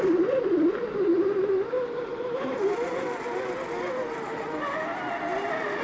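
Electric motor and gearbox whine of 1/10-scale RC crawler trucks climbing a dirt bank. The pitch wavers up and down with the throttle over the first couple of seconds, then holds steadier.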